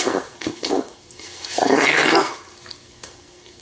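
Chihuahua growling in short bursts, with one louder growl about two seconds in: a guarding warning as a hand reaches toward the presents she protects.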